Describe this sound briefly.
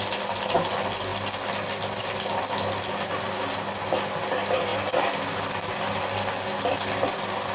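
Chopped onion sizzling in hot oil in a metal kadai, a steady frying hiss. The spatula knocks and scrapes against the pan as it is stirred.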